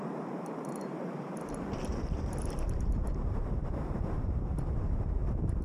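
Wind buffeting the microphone, with a heavy low rumble that sets in about one and a half seconds in.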